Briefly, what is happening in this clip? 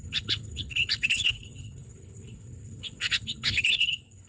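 Sooty-headed bulbul (kutilang) lure recording.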